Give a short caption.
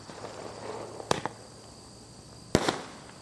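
Eight-shot 0.8-inch Roman candle firing.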